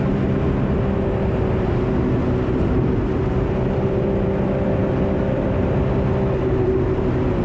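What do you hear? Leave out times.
Jet ski engine running steadily at cruising throttle.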